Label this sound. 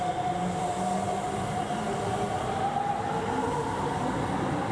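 train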